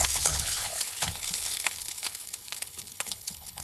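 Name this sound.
stir-frying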